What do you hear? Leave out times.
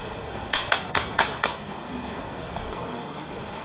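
Two runs of sharp, quick clicks.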